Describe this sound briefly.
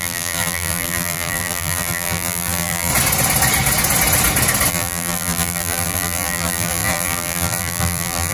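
1951 Hudson Commodore 6's straight-six engine idling steadily just after being started, getting gradually louder.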